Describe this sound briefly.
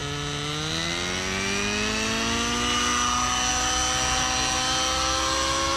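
Nitro RC helicopter's OS 55 AG glow engine with a tuned pipe spooling up from idle.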